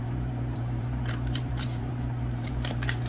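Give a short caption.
Tarot cards being shuffled or handled by hand.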